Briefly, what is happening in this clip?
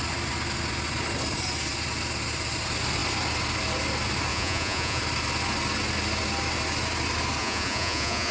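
Large band sawmill running steadily while its blade saws through a trembesi (rain tree) hardwood log: a constant machine hum under a high hiss.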